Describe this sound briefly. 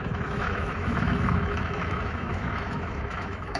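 Steering gear of a Meccano model car worked by hand: metal linkages, gears and bolted strips rattling and clicking as the steering wheel is turned back and forth.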